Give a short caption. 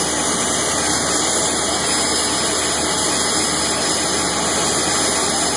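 Turboprop engine of a Cessna Caravan idling on the ground with its propeller turning: a steady, loud, unchanging engine-and-propeller noise.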